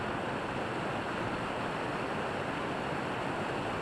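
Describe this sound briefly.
Creek water cascading over rock ledges and a small tiered waterfall, a steady rushing hiss.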